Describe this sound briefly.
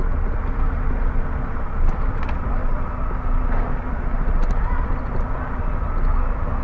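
Bicycle ride noise over brick pavers: a steady rumble and rattle of tyres and bike on the bricks, with a deep low rumble underneath.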